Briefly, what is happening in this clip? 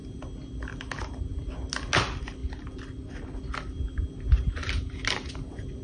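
Cardboard packaging and paper inserts being handled: a leather phone case slid out of its cardboard tray, with scattered taps and a few sharp clicks.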